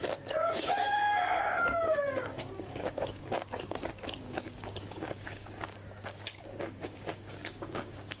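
A rooster crows once, a single call of about two seconds that rises and then falls in pitch. After it come wet clicks and smacks of rice being squeezed by hand and chewed.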